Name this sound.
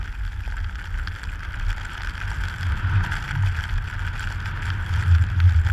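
skiing wind noise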